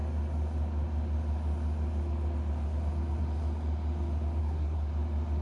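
Compact excavator's diesel engine running steadily, a continuous low drone with a held hum above it.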